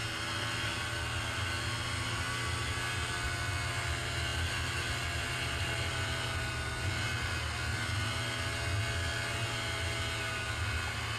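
Snowmobile engine running steadily under way, carrying several riders, with an even engine note and a constant hiss of travel noise.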